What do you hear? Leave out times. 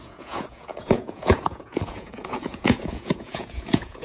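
Cardboard packaging being handled: a white product box and its pieces rustling and scraping, with several sharp taps and knocks.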